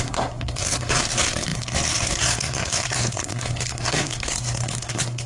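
A black foil blind bag crinkling and crackling in the fingers as it is drawn from its cardboard box and worked open.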